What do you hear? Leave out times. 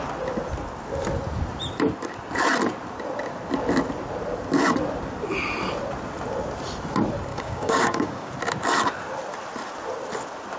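Round chainsaw file rasping across the steel cutters of a saw chain during hand sharpening.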